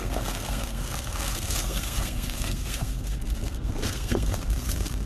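A thin plastic carrier bag rustles and crinkles as cardboard takeaway boxes are handled inside it, over a steady low rumble. One short knock comes about four seconds in.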